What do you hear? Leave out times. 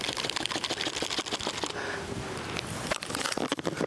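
Rapid, irregular clicking and rattling from the carbon fiber telescoping antenna pole and its fittings being handled and worked at.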